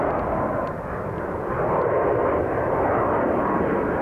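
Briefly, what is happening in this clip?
Panavia Tornado jet, its two RB199 turbofan engines giving a loud, steady rushing jet noise.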